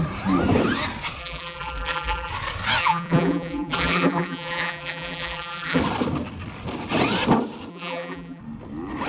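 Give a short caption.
Radio-controlled monster truck's motors whining, rising and falling in pitch as the throttle is worked, with several sharp thuds as the truck lands and tumbles on the dirt.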